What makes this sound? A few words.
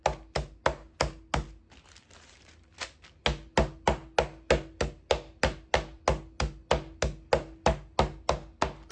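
meat mallet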